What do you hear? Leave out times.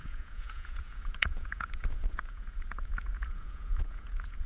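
Mountain bike descending a wet, rocky dirt trail: wind buffeting the camera microphone in a steady low rumble, with frequent sharp knocks and clatter as the bike rattles over rocks and ruts.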